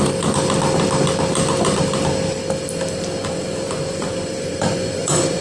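Wire whisk mixing thick cake batter in a bowl, its wires ticking lightly against the bowl in quick small clicks that thin out after about three seconds, then a couple of sharper taps near the end.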